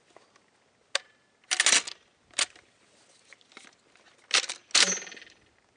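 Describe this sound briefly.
DP12 double-barrel pump-action shotgun being racked: two pairs of sharp metallic clacks as the pump is worked back and forward, the last one ringing briefly. The action is feeding 1¾-inch 12-gauge mini shells from the magazine tubes into the chambers.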